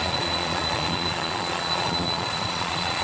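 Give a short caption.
Boeing 747-400's four turbofan engines running at taxi power as the jet turns onto the runway: a loud, steady rush of jet noise with a thin, high, steady whine on top.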